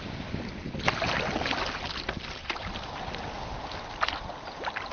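Kayak being paddled through calm sea water: a steady swish of water with irregular sharper splashes from the paddle blades, starting about a second in, and a low wind rumble on the microphone.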